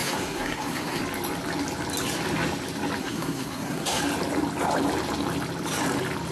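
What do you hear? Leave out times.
Fish curry simmering and bubbling steadily in a metal kadai on a gas burner, with a few short knocks and scrapes of a steel ladle stirring it.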